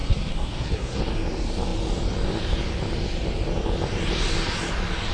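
Steady low rumble of the SpaceX SN10 Starship prototype's Raptor rocket engines climbing far overhead, with a hiss that swells about four and a half seconds in.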